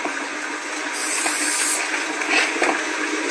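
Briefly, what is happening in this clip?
Open wood fire burning under kettles in a floor fire pit: a steady hiss with irregular sharp crackles.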